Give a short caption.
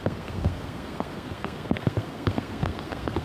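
Burning timber of a fully involved barn fire crackling, with irregular sharp pops over a steady hiss.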